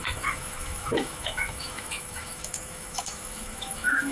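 A few faint, scattered computer mouse clicks over near silence.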